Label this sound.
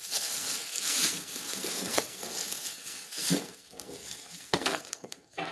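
plastic packaging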